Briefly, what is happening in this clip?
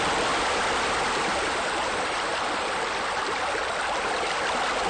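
Steady rush of running, splashing water, as from a pool waterfall.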